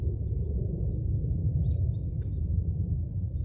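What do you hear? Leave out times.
Outdoor ambience.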